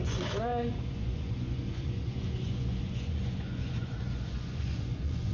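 A brief vocal sound under half a second in, then a faint, steady rustle of a dry Kimwipe tissue being smoothed by hand over the glass face of a front-surface mirror.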